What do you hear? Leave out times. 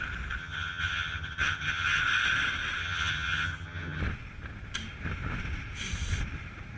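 Electric mountain bike's motor whining on and off, with wind buffeting the microphone.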